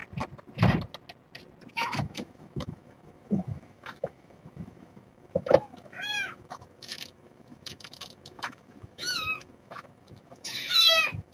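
Young kittens, about three and a half weeks old, mewing: three high-pitched mews, the loudest near the end, amid faint scratching and scuffling.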